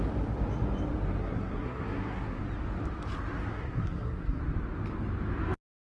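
Steady, low rumbling outdoor background noise with a few faint clicks, cutting off abruptly to silence about five and a half seconds in.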